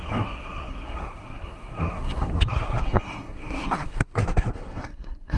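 Strong storm wind buffeting an action camera's microphone in a low, steady rumble. From about halfway through, sea water and spray splash and slap against the camera in a run of sharp hits.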